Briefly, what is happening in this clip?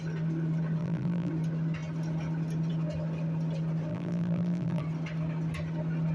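Coconut husk shredder running steadily with a constant low drone while coir fibre is fed into its hopper, with scattered crackling over the drone.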